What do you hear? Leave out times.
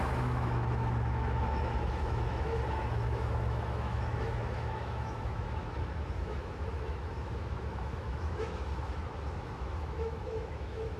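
Freight train rolling across a high railway bridge: a steady rumble of wheels on rails.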